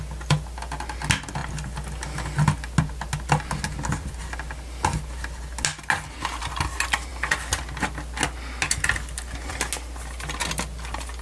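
Irregular plastic clicks and knocks from the hard plastic case of a Sony D-142CK Discman CD player being handled, turned over and worked open, its screws already out. The loudest knocks come about a second in and just past the middle.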